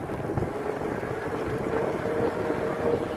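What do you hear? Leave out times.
Bicycle riding along a tarmac cycle path: steady tyre and wind noise with small bumps and knocks from the ride.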